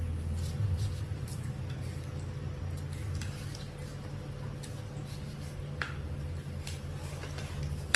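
Kitchen knife cutting through watermelon on a plastic tray: wet crunching and squishing with scattered clicks, the sharpest about eight seconds in. A low steady hum runs underneath.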